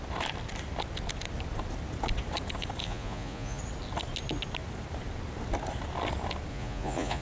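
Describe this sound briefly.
Blue jays pecking at a pile of birdseed on snow: scattered sharp taps, several coming in quick runs of three to five.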